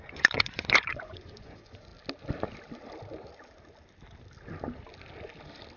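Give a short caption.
Water churning and bubbling around the microphone underwater, with irregular gurgles and scattered sharp clicks and knocks.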